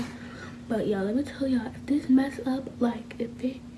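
A woman talking quietly and indistinctly, close to the microphone, after a short breathy hiss at the start, over a steady low hum.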